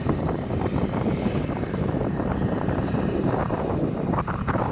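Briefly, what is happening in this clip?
F-16's single turbofan engine running at ground idle: a steady high whine over a dense rushing noise.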